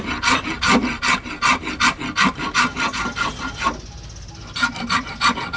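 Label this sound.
file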